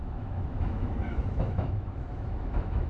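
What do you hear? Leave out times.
Kintetsu 1010-series electric train running along the line, heard from inside the train: a steady low rumble of wheels on rail with many sharp clicks from rail joints.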